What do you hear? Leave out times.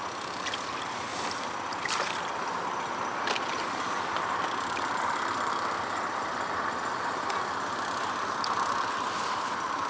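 Water sloshing and lapping against the side of a boat as a large pike is held in the water and released, over a steady rushing noise, with a few faint knocks.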